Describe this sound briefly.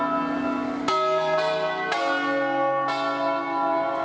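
Church bells of a five-bell ring in B, cast by Barigozzi, swung full circle on wheels by rope in the Ambrosian style.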